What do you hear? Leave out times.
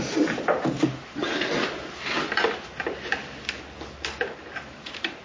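Irregular clicking, tapping and scraping of a small hand tool and plastic parts as a throttle body and its wiring are worked loose from an engine, with a few sharper snaps standing out.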